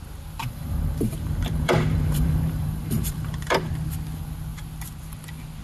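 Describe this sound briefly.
Hand tools clicking and clinking against the metal of a diesel engine's fuel pump sprocket as its bolts are worked loose: scattered sharp single clicks.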